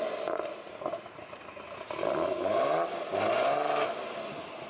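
Nissan Skyline R32 engine revving as the car is driven and turned, its pitch climbing in several quick rising sweeps, the first about two seconds in after a brief lull.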